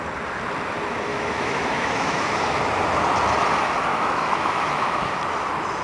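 Street traffic noise: a vehicle passes on the road, its noise swelling to a peak about three seconds in and then fading.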